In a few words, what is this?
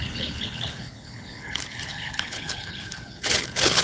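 paper wrapping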